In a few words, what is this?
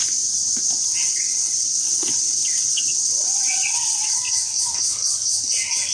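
insects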